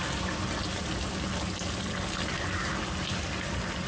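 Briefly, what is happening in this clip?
Chicken hamonado with pineapple sauce bubbling steadily in an uncovered pan, the sauce reducing and thickening.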